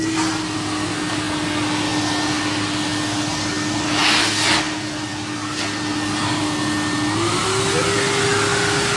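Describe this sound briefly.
Henry vacuum cleaner motor running.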